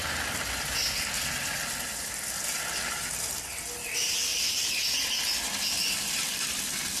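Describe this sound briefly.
Garden hose spray nozzle hissing as it sprays water onto the potting mix and leaves of potted plants.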